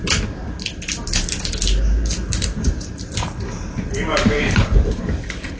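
Irregular sharp clicks and taps, with a faint muffled voice briefly about four to five seconds in.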